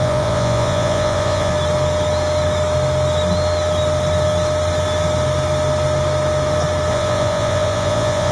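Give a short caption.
Desktop CNC engraving machine running: the spindle motor gives a steady whine.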